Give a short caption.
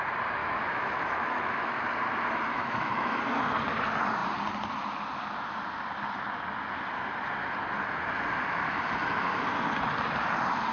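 Outdoor vehicle noise at an airport.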